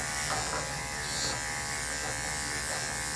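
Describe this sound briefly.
Corded electric dog-grooming clipper running with a steady buzzing hum as it cuts through the dog's fine body hair with a guard comb fitted over the blade.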